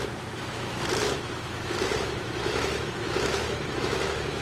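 Farmall 1206 Turbo pulling tractor's diesel engine running steadily at raised revs while the tractor sits hooked to the sled, being wound up before the pull.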